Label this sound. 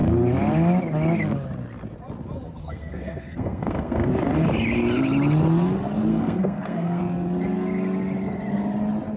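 car engine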